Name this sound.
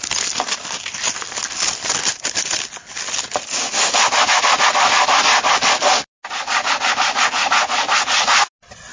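sandpaper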